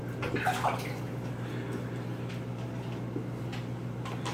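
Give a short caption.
A large aquarium's filter and pump running: a steady hum under water trickling and bubbling.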